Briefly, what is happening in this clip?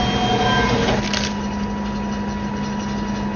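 Vending machine humming steadily.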